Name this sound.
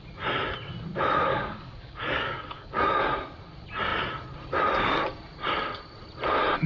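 breathing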